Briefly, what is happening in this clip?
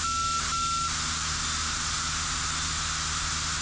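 Steady radio hiss on the cockpit intercom with no transmissions, under a low hum.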